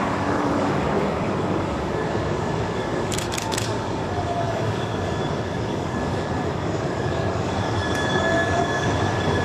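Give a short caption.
Trams and street traffic passing.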